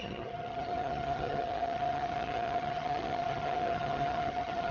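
Electric locomotive (PKP Intercity EU44 Husarz, a Siemens Taurus) standing at the platform, giving off one steady high-pitched whine from its electrical equipment, over a background hiss.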